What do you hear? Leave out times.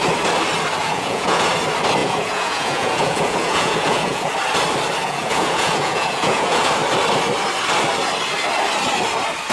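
ICF passenger coaches of an Indian express train passing close by at speed, the wheels clattering over the rail joints in a steady clickety-clack.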